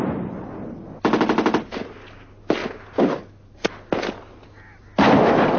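Gunfire. About a second in comes a short rapid burst of automatic fire, then several single shots, and near the end a heavier blast that rings on for about a second.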